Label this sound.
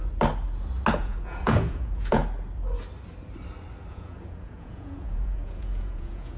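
chopping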